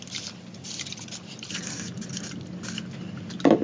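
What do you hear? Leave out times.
Hair pick or comb raking through dry, gel-set natural hair: scratchy rustling strokes.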